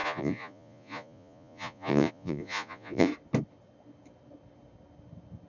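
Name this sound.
computer keyboard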